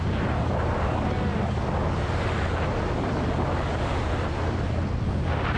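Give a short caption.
Wind buffeting the microphone on a moving motorcycle, loudest throughout, with the Harley-Davidson Low Rider S's V-twin engine running steadily underneath at cruising speed.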